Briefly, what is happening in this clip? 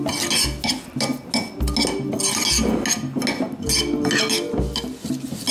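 Metal spoon stirring a thick seasoning-and-oil paste in a ceramic bowl, with repeated clinks and scrapes against the bowl's sides and bottom.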